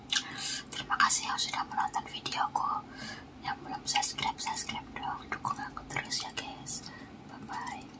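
Close-miked mouth sounds of chewing: a quick run of wet smacks and clicks, several a second.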